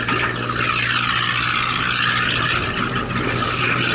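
A fishing boat's engine running with a steady low hum, under a constant rush of wind and water against the hull.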